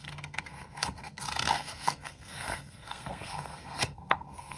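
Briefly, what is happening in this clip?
Paper rustling and sliding as hands handle a hardcover picture book and turn a page.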